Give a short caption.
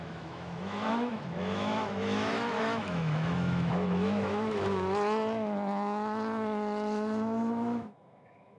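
Rally cars at speed on gravel stages, engines revving hard and rising and falling in pitch through gear changes as they pass, in several loud passes.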